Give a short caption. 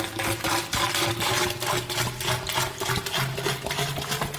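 Liquid glugging and splashing as it is poured from a large bottle into a plastic bucket, about six litres. The pitch rises steadily as the bucket fills.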